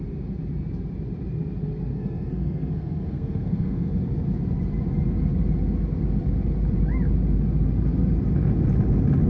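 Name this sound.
jet airliner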